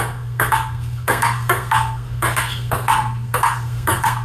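Table tennis rally: the celluloid ball clicking back and forth off the paddles and the table top in a steady rhythm, about three clicks a second, each with a short hollow ring.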